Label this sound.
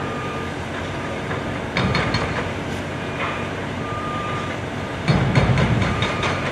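construction machinery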